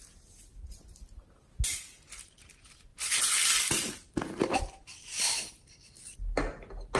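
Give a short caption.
Small plastic jars and containers handled and opened, making scattered clicks, clinks and rustling at irregular intervals.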